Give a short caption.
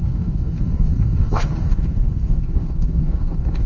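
Outrigger boat's engine running steadily.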